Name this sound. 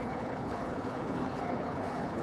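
whistle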